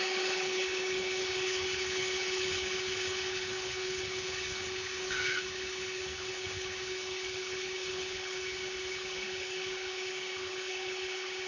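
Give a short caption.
A CNC router spindle runs with a steady whine while its bit mills a wooden pattern.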